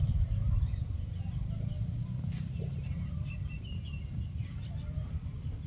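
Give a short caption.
Outdoor ambience: a low, fluctuating rumble of wind on the microphone.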